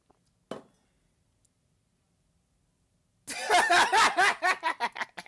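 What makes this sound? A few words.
laughter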